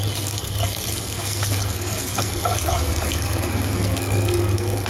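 Cumin seeds and whole spices sizzling steadily in hot mustard oil while being stirred with a slotted spoon, with a few light clicks of the spoon against the pan and a steady low hum underneath. The sizzle marks the tempering (tadka) stage, the cumin crackling in the oil.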